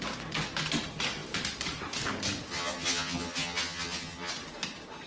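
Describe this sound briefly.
Huskies moving about excitedly, their claws clicking and tapping on a hard floor in a quick, irregular patter, with a few brief whines.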